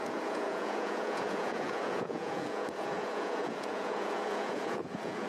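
Wind buffeting the microphone on the open deck of the BC Ferries vessel Salish Eagle under way, over the steady drone of the ferry's engines.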